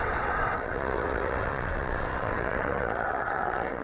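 Longboard's urethane wheels rolling fast over rough asphalt, a steady loud grinding rush mixed with wind on the microphone.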